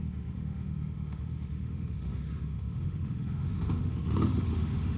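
Vehicle engine running steadily with a low rumble. It grows a little louder about four seconds in, where there is a brief clatter.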